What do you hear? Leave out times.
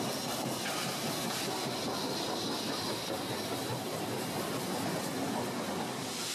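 NSW C36 class steam locomotive 3642 running past with its train.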